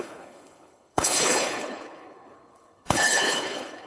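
Two shots from a Colt Single Action Army revolver in .45 Colt, about two seconds apart. Each is followed by a long fading echo and a ringing metallic tone, most clearly after the second shot, the sound of a steel target being struck.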